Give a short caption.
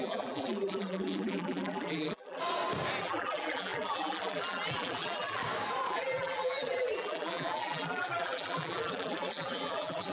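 A basketball being dribbled on a gym floor amid steady crowd chatter echoing in a large hall.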